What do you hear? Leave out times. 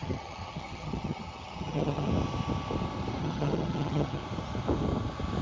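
New Holland T8 tractor's six-cylinder diesel engine running a steady drone under load as it pulls a ripper-bedder through the field.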